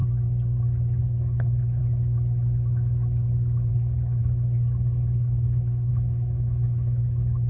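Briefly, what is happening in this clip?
The aquarium's filter pump motor hums steadily, heard from underwater inside a 55-gallon tank. Faint scattered ticks come through the water.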